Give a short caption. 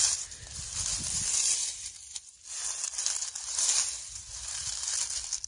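Dry oak leaves and pine needles rustling and crackling in a run of short bursts as a hand brushes through them.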